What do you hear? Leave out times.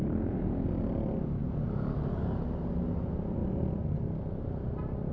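Yamaha Aerox 155 scooter's single-cylinder engine running as the scooter pulls away and picks up speed from walking pace to about 25 km/h, heard from the rider's camera.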